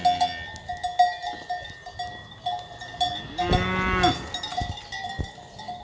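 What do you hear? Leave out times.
Lidia (Spanish fighting-breed) cows and calves mooing.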